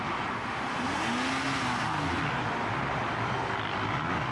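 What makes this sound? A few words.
car traffic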